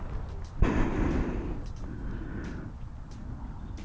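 A single sharp knock about a second in, followed by rustling and handling noise that fades away.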